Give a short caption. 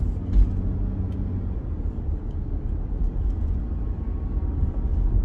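Steady low road and engine rumble of a car being driven, heard from inside the cabin.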